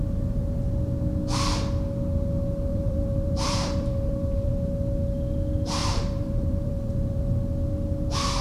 Commercial Township, NJ, USA - the sand plant and the deer
Multilayered drones dominate the soundscape of a forest surrounding an operational sand plant. A deer announces its displeasure of my being present halfway through. There is no sound manipulation in this recording.
Millville, NJ, USA, 12 October